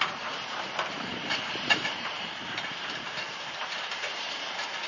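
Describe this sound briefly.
Sand-loaded dump truck and full trailer driving over a rough dirt road: the diesel engine running under many sharp clanks and rattles from the steel bodies and trailer coupling.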